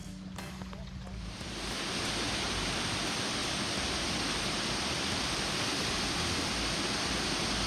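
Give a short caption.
Waterfall.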